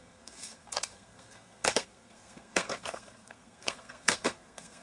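Hard plastic DVD cases clacking as they are handled and swapped one for another, a sharp click about once a second, six in all.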